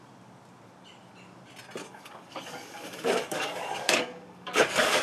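Freshly snapped tile being handled on a manual tile snap cutter: scraping and clattering of tile on the cutter's metal bed, with a couple of sharp knocks in the second half.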